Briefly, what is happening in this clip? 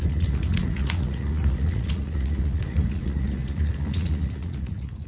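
Wood fire crackling in a fireplace: scattered, irregular sharp pops and snaps over a low steady rumble.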